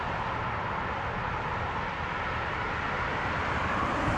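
Steady roadside noise of traffic on a highway, with wind rumbling on the microphone, swelling slightly near the end.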